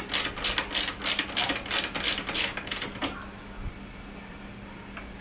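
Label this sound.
ratchet wrench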